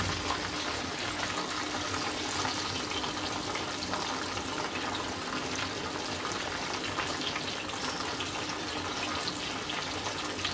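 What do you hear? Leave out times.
Chicken wings sizzling steadily in shallow, bubbling oil in a wok, the steady hiss of frying.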